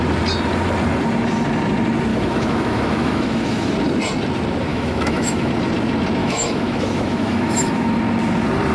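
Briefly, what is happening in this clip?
Mercedes-Benz Unimog 1300 L truck driving, its diesel engine running steadily under the general rattle and noise of the vehicle, with a faint steady whine.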